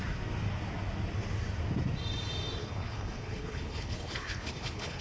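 Steady low street-traffic rumble with a dull thump about one and a half seconds in. From about three and a half seconds in comes a fast run of metal-on-metal strikes, about seven a second: a flat spatula chopping the vegetable filling on a hot dosa griddle.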